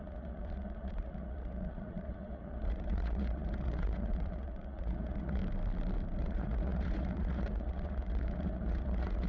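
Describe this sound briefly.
Loud, steady wind rush on the microphone of a bicycle-mounted camera during a fast downhill run, mixed with road rumble and knocks as the bike runs over rough, cracked bitumen. It eases briefly a few times.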